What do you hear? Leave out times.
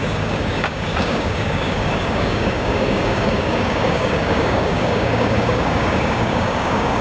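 Freight train wagons rolling past on the rails: steady wheel-on-rail rumble with some clatter.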